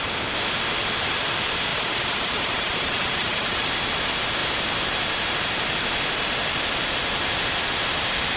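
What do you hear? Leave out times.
Steady 10,482 Hz sine-wave test tone, one pure high-pitched whistle held at a constant level, used to test and clear dust and water from a speaker.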